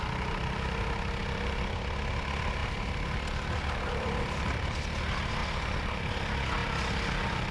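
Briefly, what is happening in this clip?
Racing go-kart engine running hard at racing speed, its pitch rising and falling a little through the corners, over a dense low rumble.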